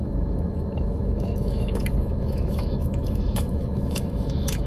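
A person chewing a mouthful of soft frosted cookie, with many small wet clicks of the mouth, over a steady low hum.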